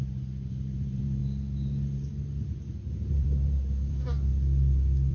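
A low, steady droning hum with a gong-like ring, growing louder about three seconds in. A short rising whistle-like sweep comes about four seconds in.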